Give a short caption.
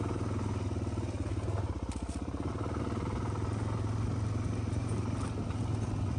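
Off-road motorcycle engine running steadily while being ridden along a dirt trail, with a few clicks and rattles over the ride.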